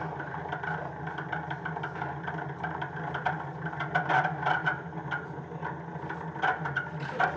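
A steady low machine hum with faint scattered clicks and clatter.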